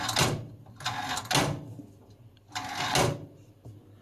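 Band-range selector of a 1961 Rohde & Schwarz ESM 300 VHF receiver being turned three times: each turn sets off a brief whirr of a mechanism rotating inside the set, ending in a sharp click as the range switch settles.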